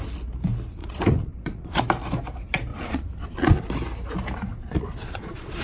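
Cardboard packaging being handled and opened: a string of irregular taps, knocks and scrapes as the box flaps are pulled open, with a rubbing hiss near the end as a foam packing insert is slid out.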